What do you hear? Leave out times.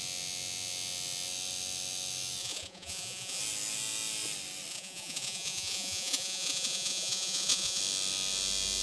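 Electric tattoo machine buzzing steadily as its needle lines the skin.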